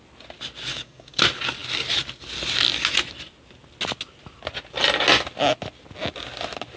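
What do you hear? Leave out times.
Paper handled by hand: a comic book and loose sheets of notepaper rustling and crinkling in four or five bursts, with a few sharp snaps.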